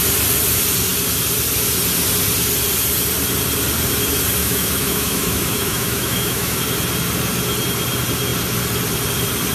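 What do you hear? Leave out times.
Compressed air blowing steadily out of an air hose's blow nozzle, spraying out water carried in the air line: moisture keeps coming out of the piping however long it is purged. A low hum runs underneath the hiss.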